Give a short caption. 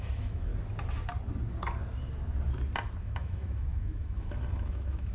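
A few scattered light clicks and taps of small metal tools and parts being handled on a workbench, over a steady low hum.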